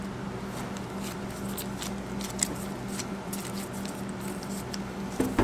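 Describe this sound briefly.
Gloved hands rounding pizza dough balls on a stainless steel worktable: irregular soft squishes, slaps and taps of dough and nitrile gloves, a couple of them sharper. A steady low hum runs underneath.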